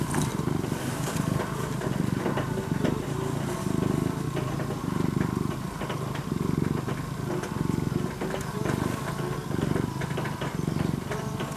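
Ginger-and-white cat purring close up: a steady low rumble that swells and eases with each breath.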